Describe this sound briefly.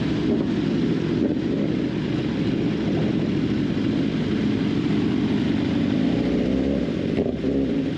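Sport motorcycle engine running steadily while riding, at an even, loud level.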